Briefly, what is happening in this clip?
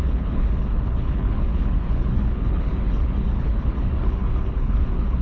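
A car driving along a road, with a steady low rumble of engine and road noise.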